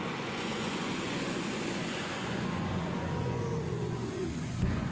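Jet-turbine engine of a jet-powered golf cart running as the cart drives past: a loud, steady rushing noise with a high whine that rises in pitch and then falls.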